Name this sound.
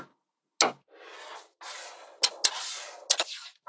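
magnetic balls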